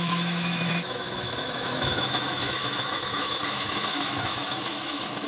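Band saw running steadily, its blade cutting through wooden blocks fed by hand.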